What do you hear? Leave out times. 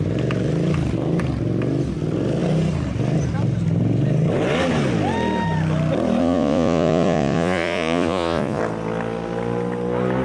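Stunt motorcycle's engine held at steady revs with small throttle changes while the rider keeps it up on one wheel.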